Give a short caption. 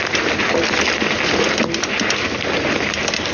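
Mountain bike rolling along dry dirt singletrack: steady noise of the knobby tyres on the dirt with irregular clicks and rattles from the bike over bumps.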